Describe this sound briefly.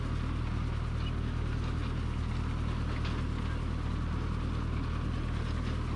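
Tractor engine running steadily at working speed, pulling a McCormick-Deering grain binder through wheat, with the binder's mechanism clattering and a few sharp clacks along the way.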